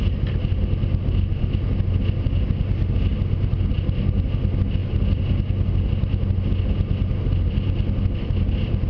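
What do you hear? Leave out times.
Rally car's engine idling steadily, heard from inside the stripped cabin, with no revving.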